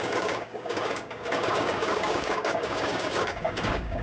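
Singer electric sewing machine running, its needle stitching fabric in a rapid, steady run with a brief slowdown a little under a second in.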